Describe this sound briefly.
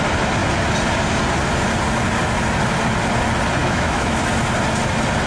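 Diesel engines of a Caterpillar excavator and a tri-axle dump truck running steadily while the excavator loads the truck.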